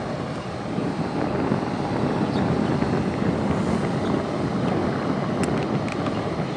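Steady low rumble of a large container ship passing close, its engine and propeller wash mixed with wind buffeting the microphone. A few faint ticks come about five to six seconds in.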